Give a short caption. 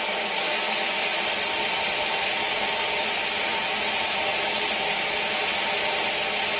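Dyson V7 stick vacuum's motor running steadily on its low power setting, a rush of air with a thin high whine, drawing air through its extension wand into an airflow test box.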